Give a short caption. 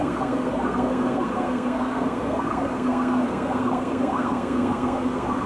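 Small handheld jet torch burning steadily.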